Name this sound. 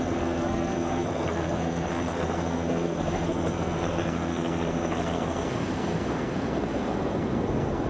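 helicopter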